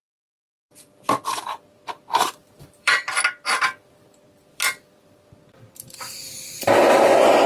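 A few sharp clacks and knocks of a gas canister and a plastic tub being handled on a perforated steel table. Then a faint hiss of gas, and about seven seconds in a butane canister torch burns with a loud, steady rushing hiss.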